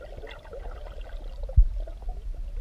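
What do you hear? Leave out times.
Water gurgling and sloshing, heard underwater through the camera housing, in irregular bursts.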